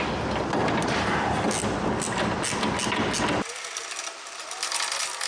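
A ratcheting ring spanner clicking in quick runs as it tightens the nuts on a car's track control arm mounting bolts.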